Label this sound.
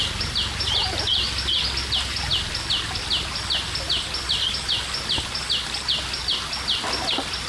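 chirping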